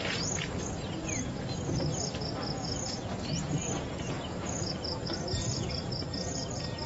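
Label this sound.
insect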